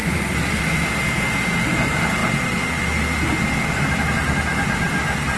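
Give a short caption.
3D printer running a print: the steady whir of the print head's cooling fans with a high steady tone, over a low hum from the motors that swells and drops irregularly as the head moves.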